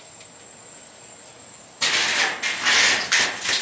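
The metal charcoal tray of a La Caja China roasting box, loaded with burning briquettes and ash, is set onto the box and shaken. The coals rattle and scrape against the metal grid and pan in a loud, uneven burst that starts suddenly about halfway through. The shaking knocks the ash off the coals.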